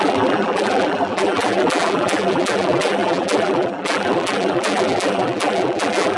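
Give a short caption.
Semi-automatic gunfire on an indoor range, each shot ringing off the walls.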